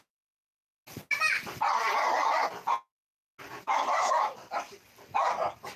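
Loud, repeated animal calls in several bursts, broken by two short stretches where the audio drops out to dead silence.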